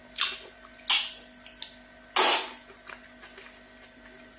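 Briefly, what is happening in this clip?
Close-up eating by hand: wet chewing and mouth smacks, with squelches as fingers pinch fufu and scoop slimy okra soup. Short sharp smacks come irregularly throughout.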